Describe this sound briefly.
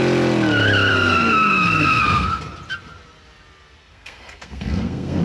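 Car engine revving up and down.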